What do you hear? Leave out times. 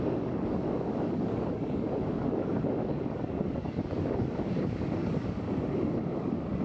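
Jet engines of a Boeing 737 running steadily as it taxis, a continuous engine rumble and rush.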